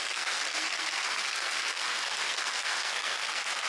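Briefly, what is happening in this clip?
Congregation applauding steadily.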